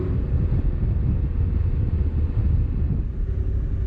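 Motorcycle on the move, heard as heavy wind noise on the bike-mounted microphone over a low engine and road rumble. About three seconds in the rumble eases slightly and a steady hum comes through.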